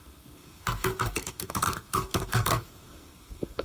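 Typing on a 2016 MacBook Pro's butterfly-switch keyboard: a quick run of keystrokes starting about a second in and lasting about two seconds, then a few lighter taps near the end.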